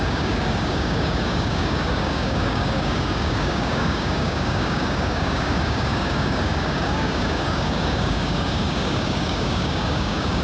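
Muddy floodwater from a mountain stream in spate rushing through a walled channel, a steady, loud, even rush of water.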